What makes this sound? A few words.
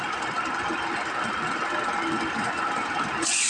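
wood lathe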